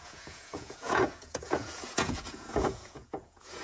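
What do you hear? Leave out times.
A hammer strikes a brass punch set against the notches of a fuel pump's retaining lock ring, to drive the ring counterclockwise off the tank. Irregular knocks come first.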